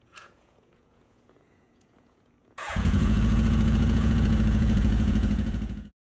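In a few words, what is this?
motorcycle engine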